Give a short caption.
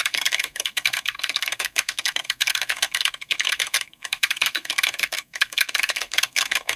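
Steady two-handed typing on a mechanical keyboard fitted with Zeal Clickiez 40g clicky switches, Oshid Amber polycarbonate OSA-profile keycaps, an FR4 plate and a Tofu60 aluminum case: a dense, unbroken stream of keystroke clicks.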